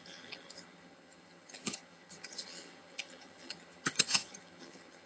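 Keystrokes on a computer keyboard as shell commands are typed: a few scattered clicks, then a quick run of several keys about four seconds in. A faint steady hum lies underneath.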